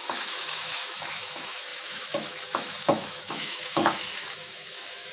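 Eggs sizzling in hot oil in a non-stick frying pan while a wooden spatula stirs and breaks them up, with a string of short scrapes and taps against the pan. The sizzle dies down a little near the end as the eggs set into scramble.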